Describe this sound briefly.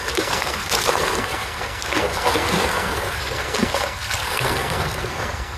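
Water lapping and trickling, with many small irregular splashes.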